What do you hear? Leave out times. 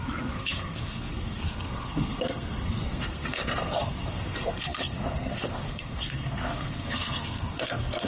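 Scattered light clicks and taps at irregular intervals, of multimeter test probes and clip leads being handled against a microwave high-voltage diode on a bench mat.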